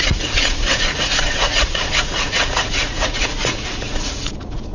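Wire whisk scraping and stirring through a thick flour batter in a bowl: a quick run of rubbing strokes with one sharp knock near the start, stopping about four and a half seconds in.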